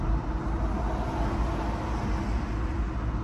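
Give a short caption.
Steady road noise of a car driving on a highway: tyre and engine rumble, heaviest in the low end, with a wide hiss above.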